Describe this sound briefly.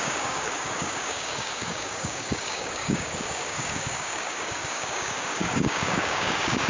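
Steady hiss of wind and sea water washing along a rocky shore.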